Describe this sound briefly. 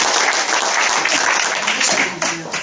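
Audience applauding.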